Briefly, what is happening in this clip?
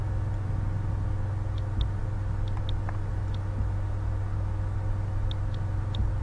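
Steady low electrical hum from the recording setup.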